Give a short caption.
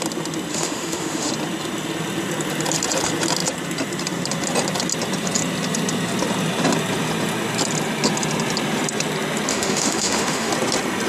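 Underwater clicking and crackling from crabs crawling over each other and the wire of a crab pot: many sharp, irregular clicks over a steady low hum.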